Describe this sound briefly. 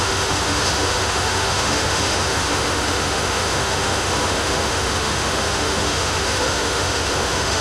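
Dodge Ram van's engine idling steadily under the open hood.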